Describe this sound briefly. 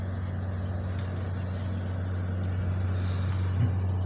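Steady low hum under faint background hiss, with no distinct events.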